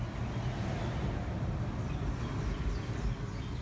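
Steady low rumble with hiss, the background noise of an outdoor balcony.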